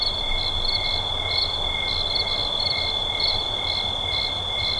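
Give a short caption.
Suburban night ambience: a chorus of night insects, one giving a steady high trill while others chirp in a regular rhythm at two pitches, over a low distant rumble.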